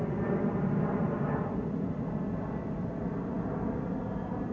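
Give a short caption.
Steady engine drone, slowly fading away.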